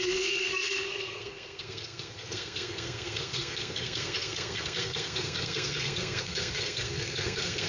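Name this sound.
steam train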